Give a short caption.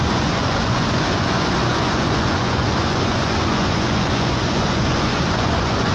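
Kempty Falls in flood, swollen by heavy rain: muddy water rushing over the falls as a steady, dense roar.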